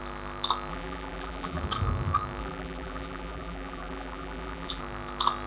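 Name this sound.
computer mouse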